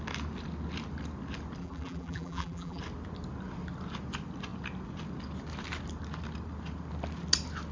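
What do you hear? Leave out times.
A person chewing and biting crispy baked pork and tomato.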